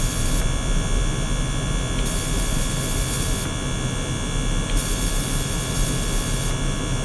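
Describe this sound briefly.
Steady electrical hum with many steady tones from the small liquid-circulating pump and ultrasonic equipment running.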